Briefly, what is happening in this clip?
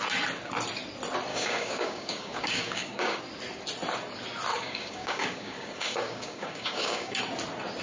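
Close-up eating sounds of people eating curry and rice by hand.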